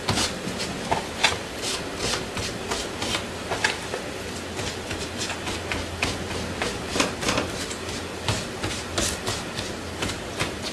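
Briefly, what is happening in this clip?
Foam sponge scrubbed and dabbed over painter's tape on a puzzle piece, laying on dark paint: faint, quick rustling scrapes with scattered soft taps.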